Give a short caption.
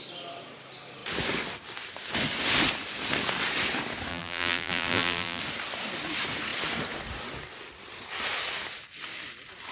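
Steady high-pitched insect drone.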